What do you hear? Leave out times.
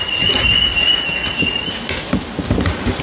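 A budget aluminium tripod with a plastic three-way head being handled on a table.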